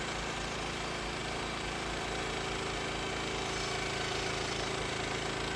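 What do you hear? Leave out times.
Small gas engine of a Woodland Mills HM126 portable band sawmill running steadily under load while its bandsaw blade cuts lengthwise through a cedar log.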